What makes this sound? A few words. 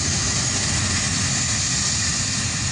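freight train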